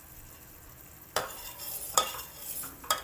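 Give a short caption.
Steel spoon clinking and scraping against a stainless steel pot while stirring boiling sugar syrup, over a soft steady sizzle.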